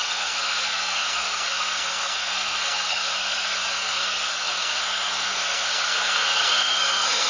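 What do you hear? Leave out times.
Cordless drill running steadily, its bit cutting a hole into a cast-iron LS engine block through a drill-guide bushing.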